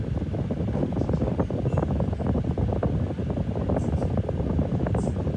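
Steady rushing, rumbling air noise, with irregular buffeting of moving air on the microphone.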